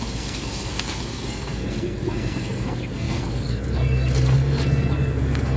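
Chicken-like clucks and short bird chirps over a steady low hum that gets louder about three and a half seconds in, with scattered clicks and rustles as cut sugarcane stalks are handled.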